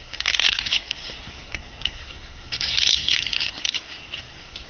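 A cedar board being split lengthwise with an axe, the wood cracking and tearing apart along the grain. It comes in two loud bursts of crackling, about half a second in and again about three seconds in.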